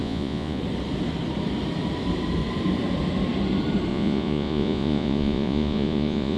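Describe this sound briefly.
London Underground S stock train running along the platform: a steady, loud rumble and rattle of wheels on rail that slowly grows louder, with a faint rising whine early on.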